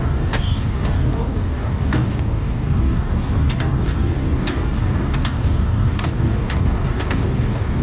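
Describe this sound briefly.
Eggs cracked one after another on the rim of a large karahi of hot fat, a string of short sharp cracks, with the eggs sizzling and bubbling as they hit the fat. Under it runs a steady low rumble.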